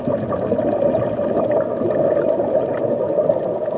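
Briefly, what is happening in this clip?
Motorboat running on the water.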